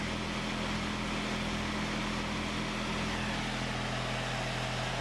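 Okuma LB3000 EXII CNC lathe spindle and chuck spinning at 2500 RPM: a steady hum with a whirring hiss over it, holding constant.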